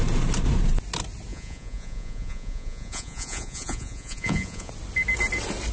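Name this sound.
car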